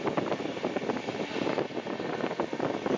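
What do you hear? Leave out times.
Running noise heard from inside a DB Regio regional train as it pulls away from a station.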